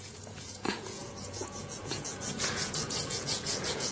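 Palm scrubbing a gritty crushed-aspirin paste in circles over the back of a hand: a scratchy rubbing in quick, even strokes, several a second, that grows louder from about a second in.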